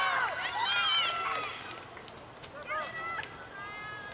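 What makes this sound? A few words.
shouting voices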